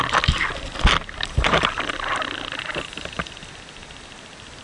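Sea water splashing and sloshing around a camera at the surface, with a sharp knock about a second in; the splashing dies away after about three seconds.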